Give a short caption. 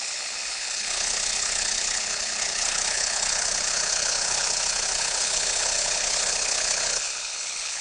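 Festool Carvex jigsaw with an acrylic-cutting blade sawing through a hard-coated acrylic sheet.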